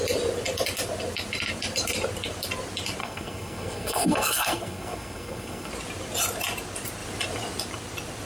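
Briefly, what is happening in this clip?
A pen nib scratching and ticking across paper in short bursts of writing, with pauses between them.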